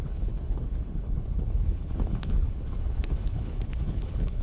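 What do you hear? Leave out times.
Fire burning.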